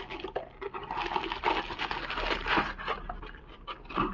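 Crinkling of a plastic bag around a small power adapter as it is handled, with many small ticks, then a single sharp tap a little past four seconds in as a small cardboard box is handled.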